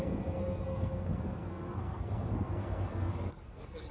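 Steady outdoor road-traffic noise with wind buffeting the microphone and faint indistinct voices; it drops off suddenly near the end to a quieter background.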